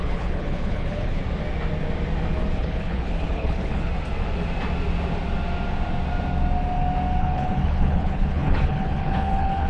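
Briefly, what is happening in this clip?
Seibu 6000 series electric train with Mitsubishi SiC VVVF traction equipment accelerating: the motor and inverter whine, several tones together, climbs slowly and steadily in pitch over the rumble of the wheels on the rails, with a few single clacks from rail joints.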